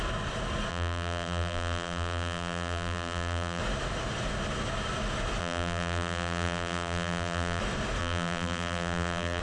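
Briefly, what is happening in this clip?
Loud, steady wind buffeting on the microphone of a motorcycle at track speed, with a Yamaha MT-09's three-cylinder engine running underneath and a few faint rises and falls in pitch as the revs change.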